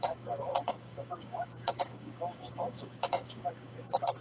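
Computer mouse and keyboard clicks: about five pairs of short sharp clicks spread out across a few seconds, over a faint steady hum.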